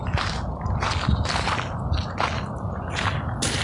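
Wind rumbling on a phone's microphone outdoors, with scattered clicks and rustles from the phone being handled and moved while walking.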